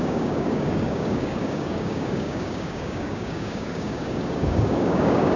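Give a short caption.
Thunderstorm.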